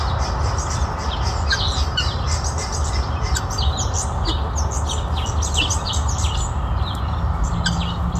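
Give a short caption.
Guinea fowl keets peeping: many short, high chirps scattered throughout.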